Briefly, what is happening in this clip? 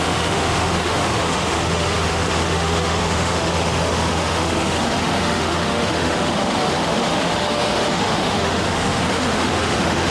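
Cabin noise inside a Cessna 150 in level flight: the steady drone of its Continental O-200 four-cylinder engine and propeller under a constant rush of airflow.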